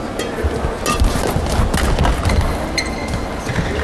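Badminton rally: a quick run of racket strikes on a shuttlecock, about seven sharp clicks, with players' footfalls thudding on the court floor, heard faintly.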